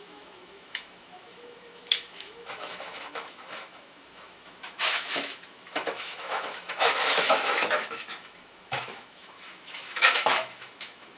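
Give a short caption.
Unboxing handling noise: rustling, knocks and sharp clicks as a charger and its cable, a cardboard box with its plastic insert, and a plastic bag around a tablet are handled.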